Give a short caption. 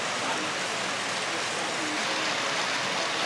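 Steady hubbub of a crowd talking, blurred into an even wash of noise with no single voice standing out.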